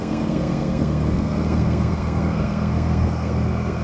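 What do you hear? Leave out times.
Motorbike engine running under way.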